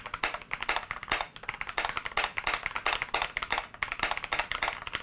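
Hunt-and-peck typing on a Keychron K10 Pro mechanical keyboard: a quick, irregular run of key clicks, still a bit noisy.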